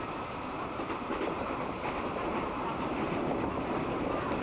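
A passenger train running along the track, heard from inside the carriage: a steady rumble of the wheels on the rails with a few sharp clacks here and there.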